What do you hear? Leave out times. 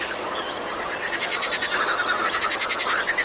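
Frogs croaking in a chorus from the pond.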